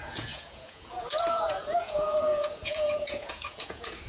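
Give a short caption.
Sharp metallic clicks and ticks as pliers work binding wire out of a steel meter socket.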